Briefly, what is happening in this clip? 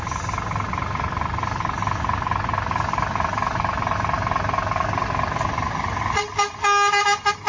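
A Scania truck's engine running as it pulls slowly past, growing louder.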